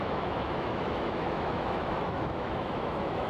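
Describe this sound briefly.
Boeing 787-9 Dreamliner's GE turbofan engines running at taxi power: a steady jet rush with a few held tones, even throughout.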